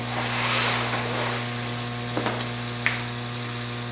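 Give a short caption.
Steady electrical mains hum.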